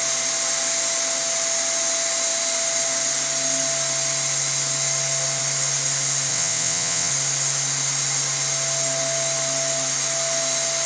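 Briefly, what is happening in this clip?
Electric fan or blower running steadily: a continuous whirring hiss over a low hum, with a faint wavering tone that comes and goes.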